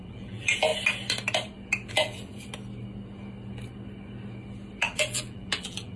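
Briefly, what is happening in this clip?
A metal knife blade scraping and tapping inside a food chopper bowl, an irregular run of sharp clicks and short scrapes as thick black garlic paste is scraped out.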